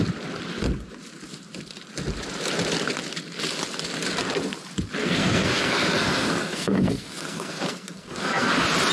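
Rustling of dry brush and sticks that swells and fades in a few long waves, with two dull thumps, one near the start and one about six and a half seconds in.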